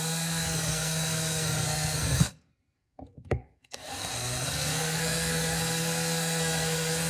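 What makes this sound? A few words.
drill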